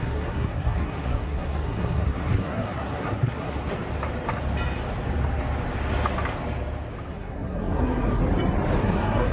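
Heavy machinery running steadily, a dense low engine rumble from the cranes and trucks at the site, with a few light metallic clinks in the middle and a short dip in loudness before it builds again.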